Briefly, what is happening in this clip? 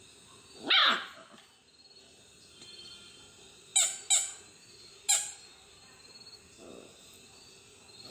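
Labrador puppy barking and growling in play over a rubber toy.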